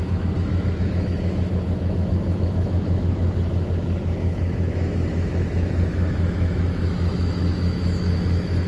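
Steady low mechanical rumble with a fast flutter, running at an even level throughout. A faint, thin high whine joins about seven seconds in.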